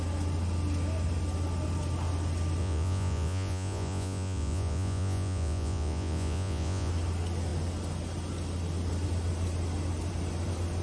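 Routech 240 CNC router running under power: a steady, loud low hum with a faint thin whine above it, unchanging throughout, with no cutting or impact sounds.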